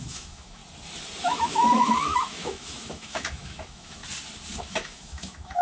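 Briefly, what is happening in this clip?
Backyard hens calling.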